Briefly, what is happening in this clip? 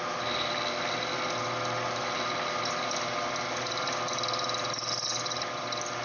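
Milling machine spindle running while a cutter machines a moon-clip cartridge seat into the steel cylinder of a Smith & Wesson Model 686 revolver, with a high-pitched cutting noise over the steady run of the machine.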